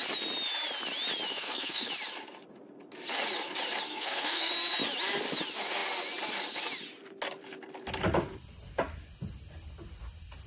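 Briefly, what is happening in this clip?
Electric hand drill boring into the old wooden handle stub lodged in a rake's metal socket, the motor whining steadily.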